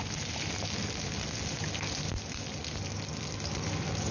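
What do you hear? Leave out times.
Ginger, garlic and shallots sizzling in hot oil in a clay pot, with a spatula scraping and tapping against the pot.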